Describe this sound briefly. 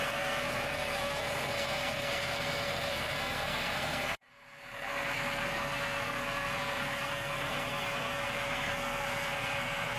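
Farm machinery engines running steadily.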